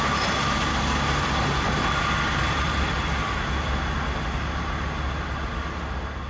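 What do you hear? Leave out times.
A passenger train running past on the rails and moving away, its rumble fading steadily.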